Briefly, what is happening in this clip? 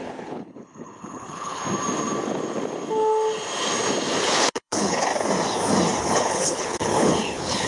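Trains passing at speed through a station, in several cut-together clips.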